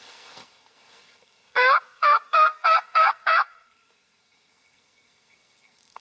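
A run of six loud turkey yelps, about three a second, blown by a hunter on a mouth call with his hands cupped around his mouth. It is a locating call meant to make a gobbler answer.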